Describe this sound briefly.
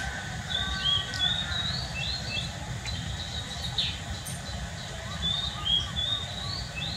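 Short high chirps and squeaks, coming in clusters again and again, over a steady low hum.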